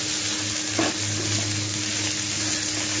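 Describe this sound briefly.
Diced vegetables sizzling in hot oil in a nonstick frying pan as they are stirred with a silicone spatula, over a steady low hum.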